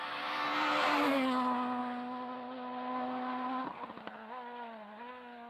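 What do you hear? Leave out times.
Rally car approaching at speed on a tarmac stage.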